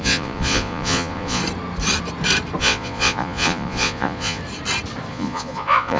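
Rhythmic scraping strokes along a garfish on a wooden chopping block, about two or three a second, then a single hard cleaver chop into the block about five and a half seconds in, the loudest sound.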